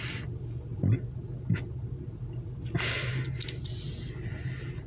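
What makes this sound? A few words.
breathing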